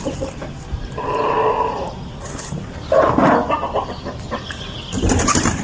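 Free-range chickens in a yard: four short sounds a second or two apart, hen calls and a flutter of wings near the end, the loudest about halfway through.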